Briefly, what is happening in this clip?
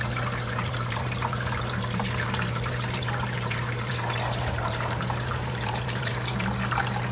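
Water trickling steadily over a constant low hum.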